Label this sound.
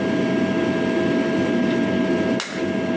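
hammer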